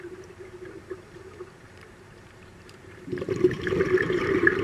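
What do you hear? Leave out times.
Scuba diver's exhaled bubbles from the regulator rushing and gurgling past the underwater camera.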